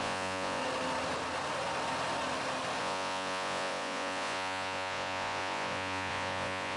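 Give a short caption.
Kanto Railway KiHa 2203 and 2403 diesel railcars pulling out of a station.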